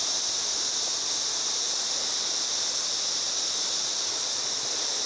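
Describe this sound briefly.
Steady rushing of a rainforest creek running over rocks and small cascades.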